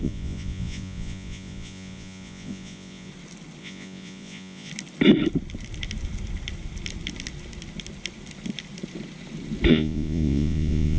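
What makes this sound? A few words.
underwater noise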